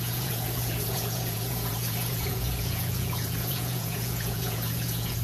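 Aquarium water trickling and splashing steadily, with a low steady hum underneath.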